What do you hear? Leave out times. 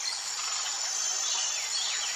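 Tropical jungle ambience of birds and insects. A steady high pulsing insect chorus runs throughout.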